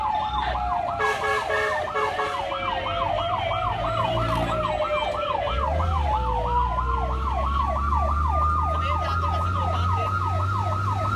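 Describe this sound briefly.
Fire truck sirens in use while responding to a fire alarm.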